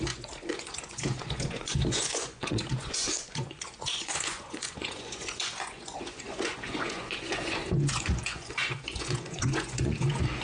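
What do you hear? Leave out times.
Wet, sticky hand-eating sounds of fufu with slimy okra soup: fingers squelching through the soup, chewing and lip smacking, in a fast irregular patter of small clicks.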